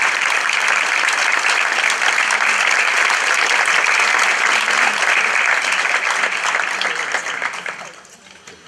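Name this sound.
audience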